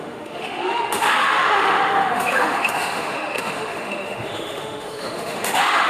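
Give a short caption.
Badminton doubles rally in a sports hall: sharp racket strikes on the shuttlecock and shoe squeaks over spectators' voices.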